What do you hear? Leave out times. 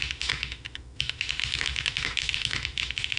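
Fast continuous typing on a Monokei x TGR Tomo mechanical keyboard: lubed linear Cherry MX Black switches with Kailh stems in a top-mounted aluminium plate, with GMK keycaps.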